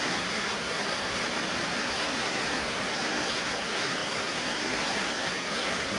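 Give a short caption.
Waterfall pouring into a rocky plunge pool, a steady loud rush of falling water.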